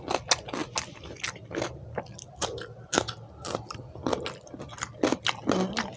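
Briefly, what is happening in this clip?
Close-up chewing of a mouthful of rice eaten by hand.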